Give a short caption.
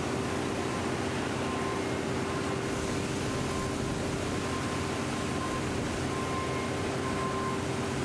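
Steady drone of running machinery: an engine-like hum with a few constant pitched tones over a rumble, holding an even level.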